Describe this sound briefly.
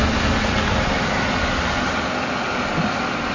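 Eufy Clean L50 robot vacuum running on a hard tile floor, its suction motor and brushes making a steady whir.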